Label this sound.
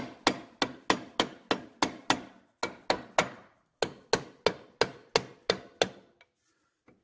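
mallet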